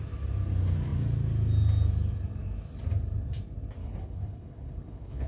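A low rumble that swells over the first two seconds and fades, then rises again near the end, with a few light clicks.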